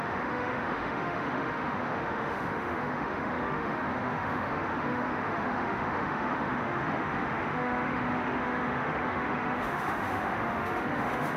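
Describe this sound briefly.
Steady, even roar of sandstorm wind and distant city traffic, with a faint steady hum underneath.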